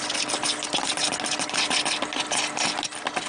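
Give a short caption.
A metal spoon scraping and clinking in a stainless steel mixing bowl as flour is stirred into a stiff dough.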